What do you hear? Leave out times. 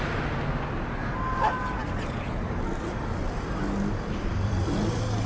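Steady road traffic noise, an even hum of passing cars.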